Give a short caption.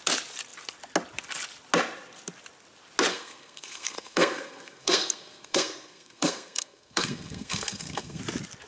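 A bushcraft knife chopping into small dead branches.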